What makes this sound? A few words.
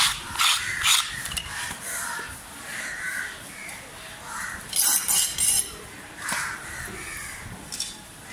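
knife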